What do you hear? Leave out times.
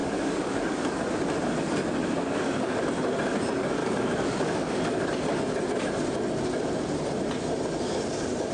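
Diesel shunting locomotive running light past at close range: a steady engine rumble with wheels clicking over the rail joints.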